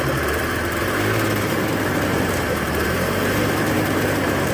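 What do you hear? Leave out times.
1989 Yamaha Phazer snowmobile's two-stroke twin engine catching and running.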